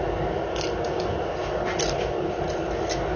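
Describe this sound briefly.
Sparse small clicks and taps as a precision screwdriver and fingertips work on the opened Samsung Galaxy A50's sub-board screws and flex cables.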